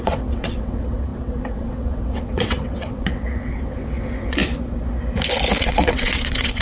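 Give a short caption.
Trading cards and plastic sleeves being handled in a cardboard box: scattered clicks and rustling.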